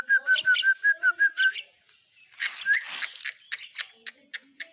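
Common myna chick giving a fast run of short, squeaky begging calls, about eight a second, for about two seconds. A brief harsh rasp follows about two and a half seconds in, then a few scattered clicks.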